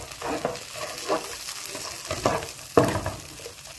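Butter sizzling in a skillet with whole garlic cloves and rosemary sprigs, while a spatula stirs and scrapes against the pan in several short strokes.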